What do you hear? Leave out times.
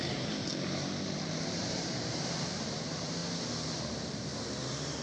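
Several sport quads racing on a dirt track, their engines revving up and falling off as they go through the turns.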